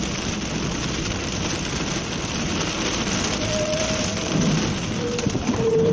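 Steady hiss of heavy rain on the windscreen and wet road, heard from inside a moving car. A faint steady tone sounds briefly about three and a half seconds in, and a lower one comes in near the end, growing louder.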